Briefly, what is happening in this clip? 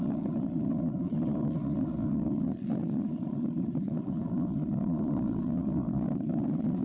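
Steady low rumble of ships' engines as a container ship and a tug pass.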